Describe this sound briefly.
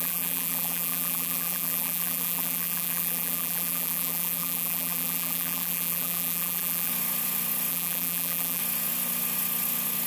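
Generac home standby generator engine running steadily at its governed speed of about 3600 rpm, with an even, unchanging hum.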